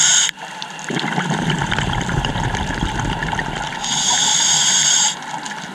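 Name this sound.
scuba regulator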